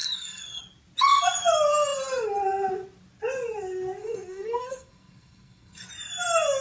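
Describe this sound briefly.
A borzoi howling in five separate calls.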